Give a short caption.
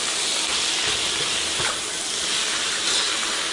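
Dried cabbage and pork belly stir-frying in a wok of hot rendered pork fat.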